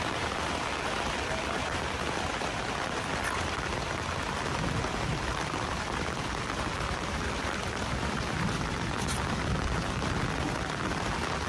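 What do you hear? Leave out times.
Heavy rain falling steadily, an even, unbroken hiss with no let-up.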